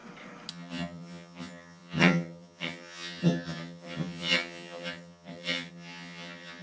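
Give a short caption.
Irregular clicks and knocks of metal parts being handled as the lower ball-bearing blade guide assembly under a bandsaw table is worked on by hand.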